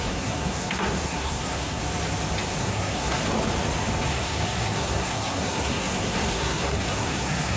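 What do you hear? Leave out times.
Steady hum of a CNC steel-cutting machine with a few light clicks.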